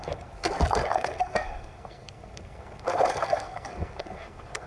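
Water splashing and sloshing beside a kayak as a hooked bass thrashes and is lifted out of the water, in two bouts about a second in and about three seconds in, with a few light knocks near the end.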